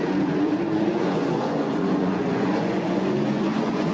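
Several figure-eight race car engines running at once on the track, a loud, steady, overlapping drone. About half a second in, one car's engine note climbs as it accelerates.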